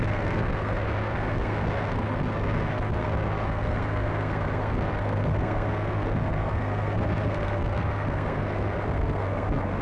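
Steady low engine hum from a vehicle cruising at a constant speed, mixed with heavy wind rush on the microphone.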